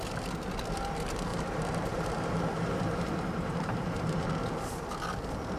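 Steady wind and road noise in the open cockpit of a Tesla Roadster electric sports car driving at speed, with no engine note.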